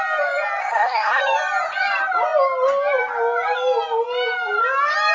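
An adult husky and a litter of husky puppies howling together, many high, wavering howls overlapping.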